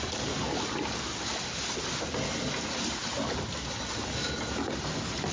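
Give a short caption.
Cows munching hay: faint crunching and rustling of hay and bedding.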